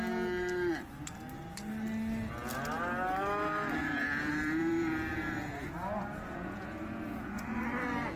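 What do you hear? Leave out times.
Several cattle mooing, their long calls overlapping one another almost without a break.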